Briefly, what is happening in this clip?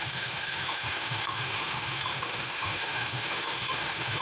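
Sliced pork frying in oil in a stone-coated pan: a steady sizzle while it is stirred with a wooden spatula.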